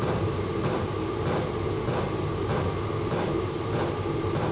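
Fuel pump of a 12 V diesel heater knocking at a steady rate a little under twice a second, over the heater's steady running hum.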